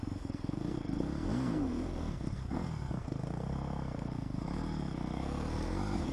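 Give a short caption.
Enduro motorcycle engine pulling at low revs, the throttle opening and closing as the bike climbs a wet, rocky creek bed, with scattered knocks and clatter from the tyres and bike over stones.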